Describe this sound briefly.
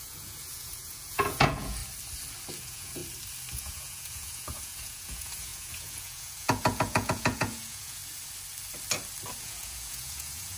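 Sliced onions sizzling in oil in a frying pan, stirred and scraped with a wooden spatula, with the frying hiss running underneath.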